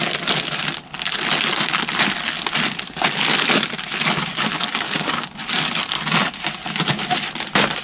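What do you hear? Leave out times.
Clear plastic bag crinkling and rustling as a foam model-plane part is pulled out and unwrapped, in a run of crackles with a few brief pauses.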